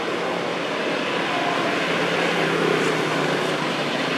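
Steady motor-vehicle noise: a low engine hum under a broad hiss, swelling a little around the middle.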